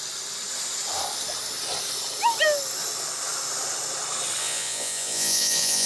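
Bathroom tap running steadily into a sink, with louder splashing near the end as water is scooped onto the face. Two short squeaky chirps come about two seconds in.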